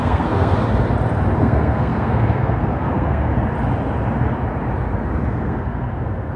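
Wind on the microphone: a steady low rumble that eases a little toward the end.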